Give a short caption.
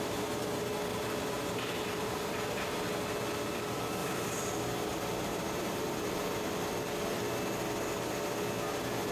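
PVC shrink film blowing machine running: a steady hum of motors and rushing air from its blower, with several steady tones held throughout.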